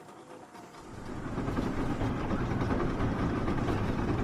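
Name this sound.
boat engine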